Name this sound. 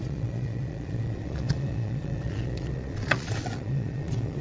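plastic bag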